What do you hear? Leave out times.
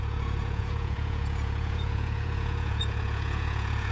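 Swaraj 963 FE tractor's three-cylinder diesel engine running steadily at low revs, below 1500 RPM, while pulling an 18-disc harrow.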